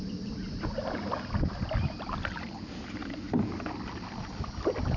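Kayak paddles dipping and splashing through the water, with scattered small clicks and three louder sharp strokes: about one and a half seconds in, in the middle, and near the end.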